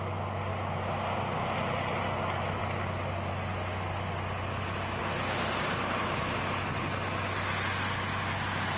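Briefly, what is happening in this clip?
Diesel engines of road-construction vehicles, a Unimog and the milling train's trucks, running and driving past with a steady deep hum underneath.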